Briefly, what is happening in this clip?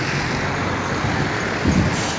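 Street traffic noise: a steady low engine rumble from nearby vehicles.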